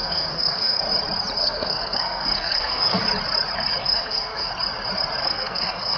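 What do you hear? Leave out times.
Insects trilling: a faint, steady, high-pitched chirring that goes on without a break.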